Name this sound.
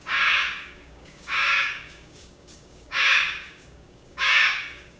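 bird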